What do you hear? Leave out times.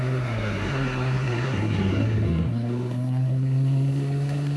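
Road traffic passing close by: buses and cars driving past.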